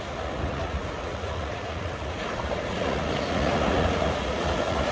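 Ocean surf washing onto a rocky beach, swelling louder past the middle as a wave breaks, with wind rumbling on the microphone.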